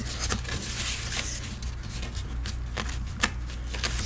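Paper rustling with light taps and clicks as the pages of a handmade paper mini album are handled, a coffee-dyed paper page being turned near the end, over a low steady hum.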